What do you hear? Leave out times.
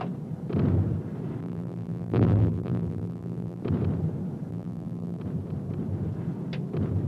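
Soundtrack of a WWII bombing run.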